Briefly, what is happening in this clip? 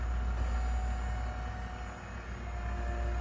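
Small electric motor in a Minnie Mouse lights-and-sounds toy whirring steadily as it turns the figure round on its base.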